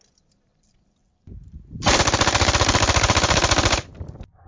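MG42-pattern machine gun (MG3) in .308 firing one full-auto burst of about two seconds, starting about two seconds in. The shots come at a very high rate of fire and run together.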